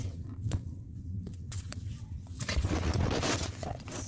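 Small toys being handled: a few light clicks and taps, then, about three seconds in, a short stretch of rustling and scraping with a dull bump as a hand works close to the microphone.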